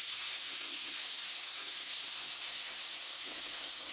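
Onion, ginger and garlic paste frying in hot oil in a large kadai: a loud, steady sizzle that starts abruptly.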